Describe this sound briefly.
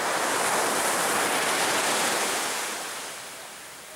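Sea waves breaking on a sandy beach and washing up the shore.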